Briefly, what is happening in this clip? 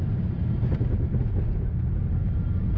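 Boeing 777-200 airliner heard from inside the cabin: a steady, deep rumble of engines and airflow.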